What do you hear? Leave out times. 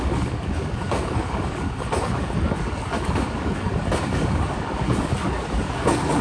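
Passenger train running along the track, heard from beside an open window or door of a coach: a steady rumble with repeated clicks of the wheels over rail joints.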